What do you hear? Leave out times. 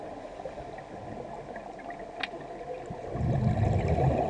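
Underwater: a steady hum.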